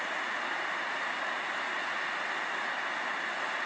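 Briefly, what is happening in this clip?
Steam hissing steadily from a fumarole vent in a rock mound.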